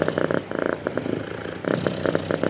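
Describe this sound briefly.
Domestic cat purring continuously, the purr swelling and easing with each breath.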